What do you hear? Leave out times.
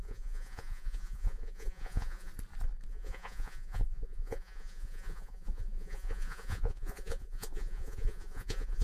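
Homemade slime made without glue or borax being kneaded, squeezed and stretched by hand close to the microphone: a dense run of irregular sticky clicks and crackles.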